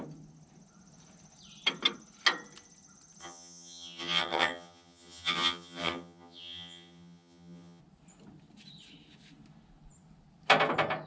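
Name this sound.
wrench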